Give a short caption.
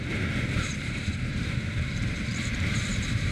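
Quad bike engine running steadily as it is ridden, with wind noise on the microphone; the sound swells a little now and then.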